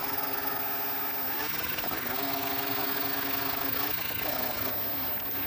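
Remote-control toy speedboat's small electric motor running with a steady pitched drone that dips briefly in pitch twice, about one and a half seconds in and again near the end.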